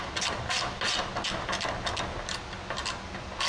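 Hand ratchet wrench clicking in short back-and-forth strokes, about three clicks a second, as bolts are snugged down into a chromed piece.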